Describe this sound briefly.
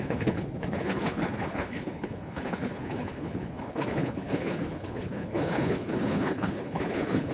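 Passenger train running at speed: a steady rumble of the carriage, with the wheels clicking over rail joints now and then (clickety-clack).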